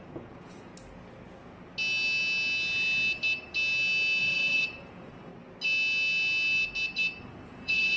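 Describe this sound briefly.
Buzzer of an Arduino Nano ultrasonic distance-detector circuit beeping.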